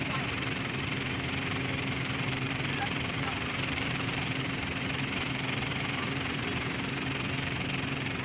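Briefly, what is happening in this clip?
Steady road and engine noise inside a car driving at highway speed: a constant rushing hiss over a low, even hum.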